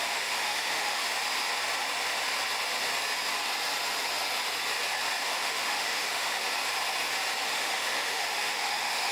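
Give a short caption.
Handheld electric hair dryer running steadily, an even rush of blown air, used to dry a poodle's coat.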